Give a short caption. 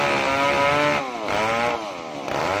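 New West 070 two-stroke chainsaw with a 36-inch bar ripping lengthwise through a coconut log at full throttle, its pitch sagging and recovering under load.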